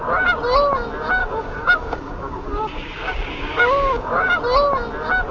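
A flock of Canada geese honking as they fly overhead: many overlapping honks, two or three a second.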